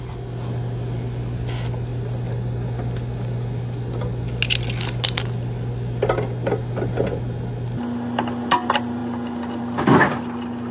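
Metal hand tools clicking and clinking against the copper refrigerant lines at a refrigerator compressor, with one sharp snap near the end. A steady low hum sits underneath and shifts pitch about two-thirds of the way through.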